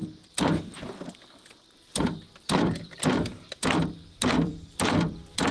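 A hatchet chopping through an alligator gar's armored, scaled hide and into the wooden board beneath. One chop, then after a pause about eight more in a steady rhythm, roughly two every second.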